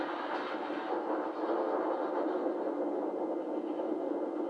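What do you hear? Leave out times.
Running noise of a steam-hauled passenger train heard from aboard, with another steam locomotive running on the parallel track.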